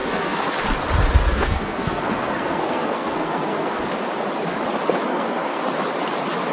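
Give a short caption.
Fast river current rushing steadily over a shallow riffle.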